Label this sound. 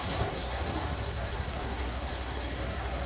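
mower engine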